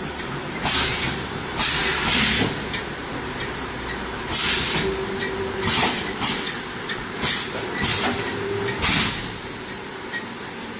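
Four-nozzle piston filling machine for sauce jars running, with about nine sharp hisses of compressed air from its pneumatic valves and cylinders at uneven intervals, which stop a little after eight and a half seconds in. A faint steady high whine runs beneath them.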